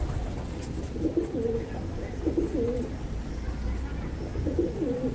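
Domestic pigeon cooing: a few low, warbling coo phrases with pauses between them.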